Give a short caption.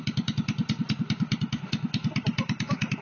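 Single-cylinder motorcycle engine idling with its muffler removed.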